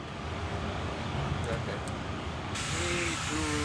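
Steady cockpit air noise with the APU running: a low rumble under an airflow hiss. The hiss turns suddenly louder and brighter about three seconds in.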